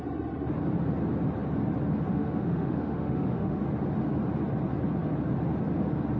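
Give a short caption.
Steady low drone of jet airliner cabin noise.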